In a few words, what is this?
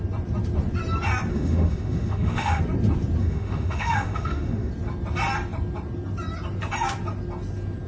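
chicken sound effect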